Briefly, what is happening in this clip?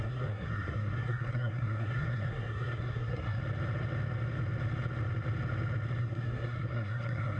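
Triumph Thunderbird Storm's 1700 cc parallel-twin engine running steadily at cruising speed.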